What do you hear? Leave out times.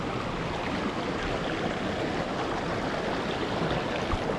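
Waterfall's water rushing and splashing in a steady, unbroken roar.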